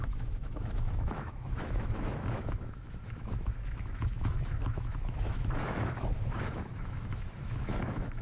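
Mountain bike rolling fast down a loose, rocky trail: tyres crunching over gravel and stones, with many sharp rattles and knocks from the bike over bumps. A heavy low rumble of wind buffets the camera's microphone throughout.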